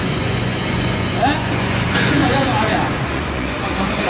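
Steady low machine hum, with scattered background voices and a sharp click about two seconds in.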